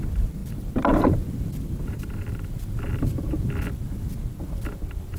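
Low rumble of wind and water around kayaks while a caught fish is handled, with one brief louder sound about half a second in and a few light clicks near the end.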